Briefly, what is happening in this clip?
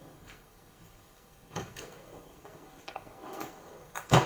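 Scattered light clicks and knocks of someone handling things and moving about in a kitchen.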